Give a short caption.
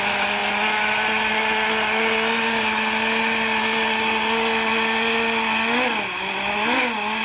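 Nitro engine of a radio-controlled model boat running on its stand, out of the water, with a steady high-pitched note.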